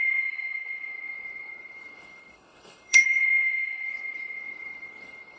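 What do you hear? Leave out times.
Phone notification chime.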